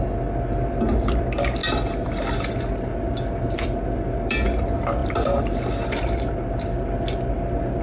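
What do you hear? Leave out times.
Metal slotted spatula clinking against a stainless saucepan and a clay baking dish as hot penne is scooped out and dropped in, with a wet dripping of pasta water. The sharp clinks come a handful of times, spread apart, over a faint steady hum.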